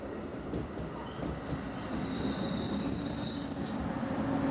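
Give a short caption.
NJ Transit multilevel commuter train rolling past, its wheels clicking in a steady rhythm over the rail joints with a high-pitched wheel squeal.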